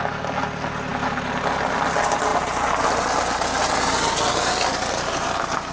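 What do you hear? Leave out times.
A BMW 3 Series saloon driving slowly over a gravel driveway: its engine runs at low speed under the crunch of tyres on loose stones.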